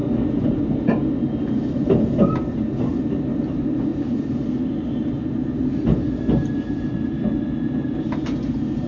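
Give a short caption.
Cabin running noise of a JR Kyushu 787 series electric express train, heard from a passenger seat: a steady low rumble of wheels on rail with scattered clicks and knocks from rail joints.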